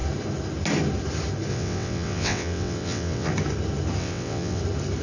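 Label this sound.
water pouring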